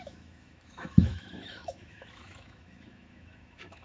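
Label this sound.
kitten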